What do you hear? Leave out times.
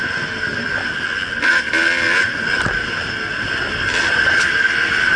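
2010 Husqvarna WR300 two-stroke enduro engine riding a bumpy dirt trail, its revs rising and falling through the corners, with a Suzuki RM250 two-stroke following close behind. Short knocks from the bike hitting bumps are mixed in.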